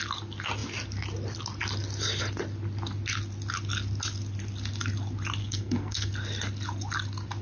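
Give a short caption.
Close-up eating sounds: wet chewing and irregular lip smacks as someone eats meat curry by hand, with squishing as fingers pull the meat apart in the gravy.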